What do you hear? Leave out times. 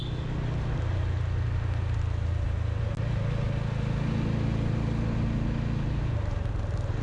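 Motorcycle engine running steadily under way, its pitch shifting now and then.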